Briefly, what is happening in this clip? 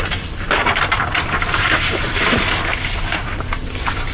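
Irregular rustling and scuffing with a scatter of short clicks, the handling noise of a person moving about and reaching.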